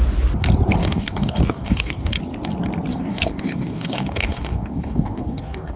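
Dog lapping water from a plastic bowl: a quick, irregular run of wet laps and clicks that begins about half a second in.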